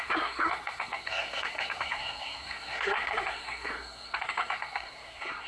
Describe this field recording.
In the park, Frog sound, Ecological pool, Zoom H2n MS+XY